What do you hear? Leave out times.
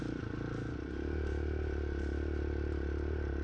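Hawk 250 dual-sport motorcycle's single-cylinder engine running at a steady cruising throttle.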